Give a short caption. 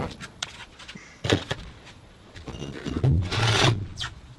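Firebricks being lifted out of a maple evaporator's firebox and handled one after another.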